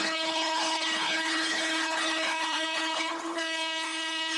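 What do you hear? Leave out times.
WAP-4 electric locomotive's horn sounding one long blast.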